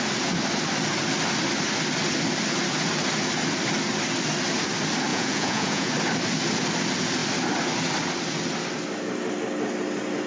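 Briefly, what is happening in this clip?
Recycling separation machinery running: magnetic conveyors and an eddy current separator carrying crushed material and flakes, with a steady mechanical hiss and hum.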